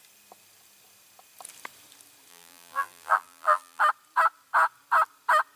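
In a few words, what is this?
turkey call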